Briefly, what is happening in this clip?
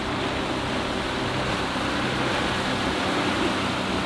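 Honda 50 hp four-stroke outboard running steadily with the RIB up on the plane, under a steady rush of water and wind.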